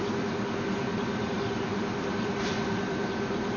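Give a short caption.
Stationary Ichibata Electric Railway electric train humming steadily at a platform, its onboard equipment running while it waits.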